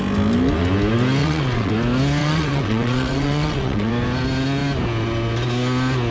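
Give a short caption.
2008 KTM 200 XCW's single-cylinder two-stroke engine under way, its pitch climbing and dropping several times as the rider rolls on and off the throttle.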